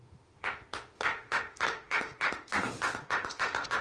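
One person clapping hands in a steady rhythm, about a dozen claps at roughly three a second, starting about half a second in.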